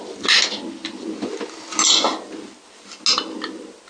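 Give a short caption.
Small clicks and handling noise of guitar tuning machines being worked loose on the headstock.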